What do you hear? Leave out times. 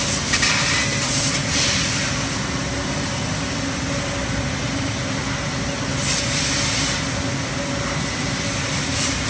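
CNC laser cutting machine running as it cuts knife blanks from metal sheet: a steady machine rumble and hum.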